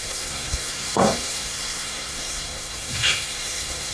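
Salmon strips and shallot sizzling steadily in butter and olive oil in a frying pan, browning lightly. A utensil knocks and scrapes against the pan about three times as it is stirred.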